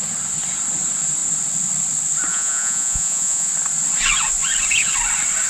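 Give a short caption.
Insects droning steadily at one high, even pitch.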